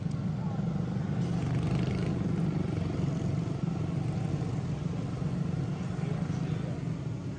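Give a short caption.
A pack of quarter midget race cars running their small Honda engines at racing speed, a steady buzzing drone.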